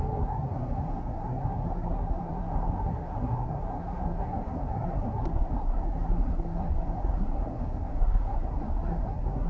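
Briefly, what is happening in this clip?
Interior cabin noise of a Kia Optima Plug-in Hybrid at motorway speed: a steady, low rumble of road and wind noise.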